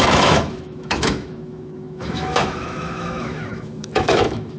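Bottle vending machine with a robotic picker arm finishing a delivery. A loud clunk comes at the start and a smaller knock a second later. A brief motor whine sounds around the middle. Near the end, sharp plastic clacks come as a hand pulls the bottle out through the delivery port.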